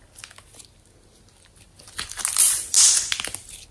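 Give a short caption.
Hands stretching, pulling and squishing glossy slime, making crackly, sticky popping sounds.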